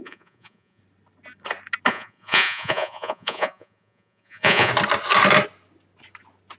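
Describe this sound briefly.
Sharp plastic clicks and snaps as the bottom access cover of an HP ProBook 455 G1 laptop is pried off, its clips letting go one at a time.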